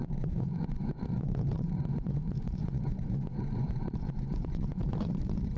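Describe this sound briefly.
Mountain bike rolling slowly down a rough forest singletrack, heard through a camera mounted on the bike: a steady, dense rumble and rattle from the tyres, frame and camera mount jolting over roots and rocks.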